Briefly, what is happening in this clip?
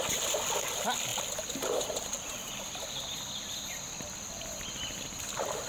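Water splashing as a dog is dunked and paddles in a shallow river.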